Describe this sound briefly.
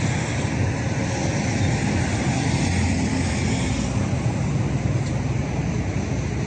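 Steady low rumble of motor traffic: a constant engine hum with road noise, with no single event standing out.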